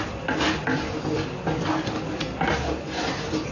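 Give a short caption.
Wooden spatula stirring a thick chickpea-and-ridge-gourd dal in a pan, with irregular scrapes and knocks of wood against the pan.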